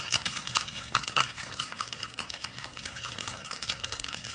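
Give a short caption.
Ice cubes rattling and clinking inside a stainless steel cocktail shaker being shaken hard.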